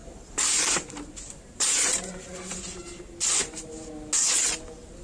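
A freshly sharpened machete blade forged from bearing steel slicing through a hand-held sheet of paper in four short strokes, about a second apart. This is a paper-cutting sharpness test.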